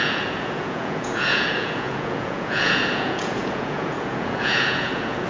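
Toco toucan giving four short, rasping croaks, one about every second and a half.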